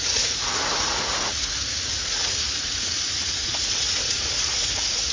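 Pork belly sizzling in its rendered fat on a round griddle pan: a steady crackling hiss with a few faint ticks.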